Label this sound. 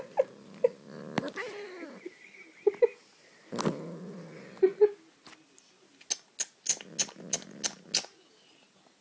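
kisses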